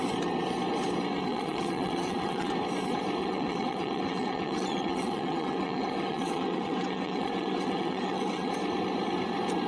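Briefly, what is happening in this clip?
Hydraulic pump of a radio-controlled hydraulic excavator running steadily while the boom and bucket dig, a constant mechanical whine that wavers slightly in pitch.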